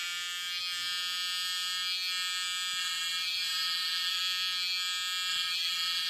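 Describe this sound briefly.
Electric hair clipper running with a steady high buzzing whine while trimming fur on a cat's paw.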